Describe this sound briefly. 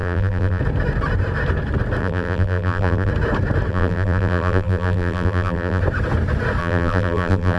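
Race ATV engine running continuously under load, its note rising and falling with the throttle. It sounds loud and muffled, with little above the low and middle range.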